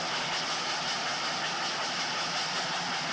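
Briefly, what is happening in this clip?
Steady road and wind noise of a car moving at speed, heard from inside the car.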